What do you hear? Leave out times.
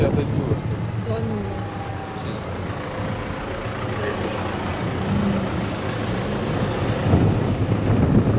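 City traffic and a bus engine running, heard from the upper deck of a sightseeing bus, with wind buffeting the microphone.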